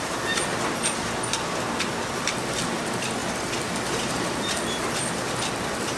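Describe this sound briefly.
Ice cream bar production line running steadily.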